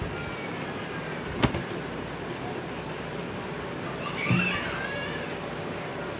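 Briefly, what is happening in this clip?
Cotton fabric being handled and laid out on a sewing table over a steady background noise.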